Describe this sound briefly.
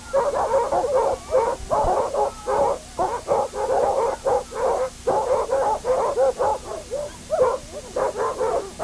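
A yard of sled dogs barking and yelping all at once, a dense, unbroken chorus of many overlapping voices.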